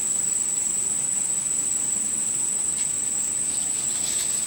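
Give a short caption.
Thick batter poured from a stainless steel bowl through a fine mesh strainer.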